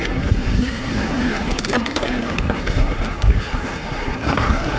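Mountain bike rolling fast over a dirt singletrack: a steady low rumble of wind and tyres on the microphone, with the bike's rattles and clicks over the bumps and a sharper cluster of knocks about two seconds in.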